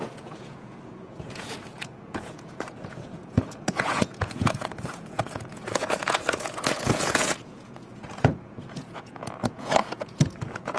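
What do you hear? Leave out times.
Cardboard hobby box of Panini Contenders hockey cards being opened and its wrapped card packs pulled out and stacked, with irregular crinkling and rustling of the wrappers and cardboard and scattered light taps of packs set down on the table.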